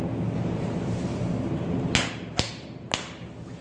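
Steady low hum in a paint booth, then three sharp clicks about half a second apart a little past halfway, from the camera being handled and brought to rest.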